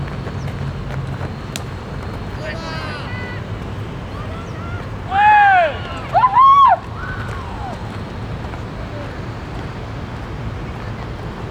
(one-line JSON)
{"title": "Sec., Huanhe W. Rd., Banqiao Dist., New Taipei City - Next to the baseball field", "date": "2012-01-19 14:22:00", "description": "Next to the baseball field\nRode NT4+Zoom H4n", "latitude": "25.02", "longitude": "121.49", "altitude": "15", "timezone": "Asia/Taipei"}